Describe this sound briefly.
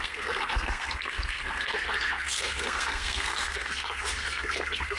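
A small, shallow brook trickling and babbling over stones: a steady, fairly faint water sound, the stream now running low with little water.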